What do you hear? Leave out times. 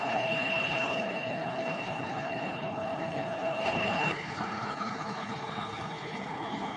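Bombardier CRJ900's rear-mounted General Electric CF34 turbofan engines running at idle with a steady high whine.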